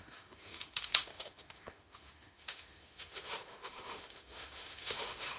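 Rustling and crinkling with a few sharp clicks, the loudest clicks a little over half a second in, then denser rustling in the second half.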